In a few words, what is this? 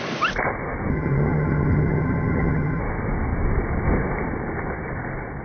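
voices and sea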